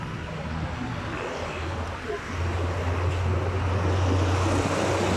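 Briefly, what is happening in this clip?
Road traffic and wind noise while riding along a highway shoulder.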